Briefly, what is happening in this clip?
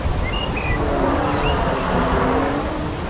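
Small homemade quadcopter's motors and propellers buzzing in flight, the pitch wandering up and down as the throttle changes.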